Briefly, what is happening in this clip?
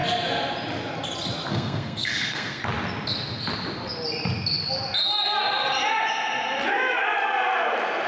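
Basketball game on a gym court: the ball bouncing and players' voices echoing in the hall.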